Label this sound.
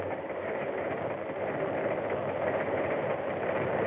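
train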